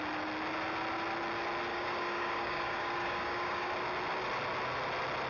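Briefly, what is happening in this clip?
Kawasaki inline-four sport motorcycle being ridden at speed, its engine note rising and falling slowly with the revs, under a heavy, steady rush of wind on the bike-mounted microphone.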